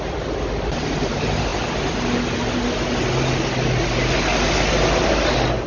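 Hong Kong double-decker tram running along its street tracks, a steady rumble of wheels on rails with a low hum, slowly building and then dropping away abruptly near the end.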